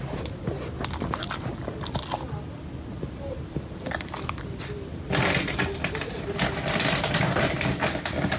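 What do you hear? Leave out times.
American Cocker Spaniel chewing a hand-fed treat.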